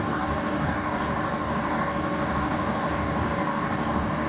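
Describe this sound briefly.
MAN diesel railcar's engine idling steadily while the train stands at the platform: an even drone with several constant tones.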